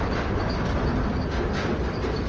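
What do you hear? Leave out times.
Outdoor background noise: a steady low rumble of vehicle traffic over a constant hiss, with scattered clicks.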